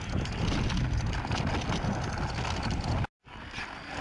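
Cube Stereo Hybrid 140 electric mountain bike rolling over a rough gravel track: steady wind buffeting on the microphone and the bike rattling and knocking over stones. The sound drops out a little past three seconds and comes back quieter.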